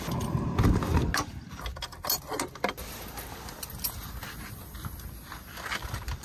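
Pop-top roof of an aluminium pickup camper canopy being pushed open by hand: metal fittings clinking and rattling, with a series of sharp knocks, the loudest about half a second in.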